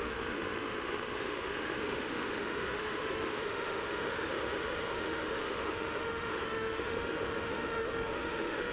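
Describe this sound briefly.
Small diesel engine of a walking-type paddy tractor running steadily as it works through deep mud, its pitch wavering only slightly.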